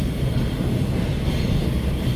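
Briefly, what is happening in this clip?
Seoul Metro Line 3 subway car running through the tunnel, heard from inside the car: a steady low rumble of wheels on track.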